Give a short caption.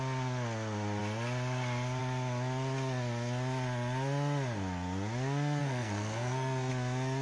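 Husqvarna 445 two-stroke chainsaw starting up.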